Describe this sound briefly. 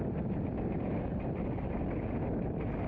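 Steady wind rushing over a helmet-mounted GoPro's microphone as a skydiver descends under an open parachute.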